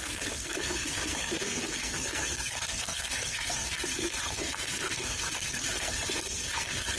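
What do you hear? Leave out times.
Small aquarium fountain running: a jet of water falls from the planter above and splashes steadily into the pool below, with a continuous trickle.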